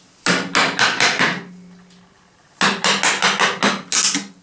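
Wooden mallet striking a 6 mm chisel to chop out a slot in wood: two quick runs of sharp taps, about four a second, with a pause of about a second between them.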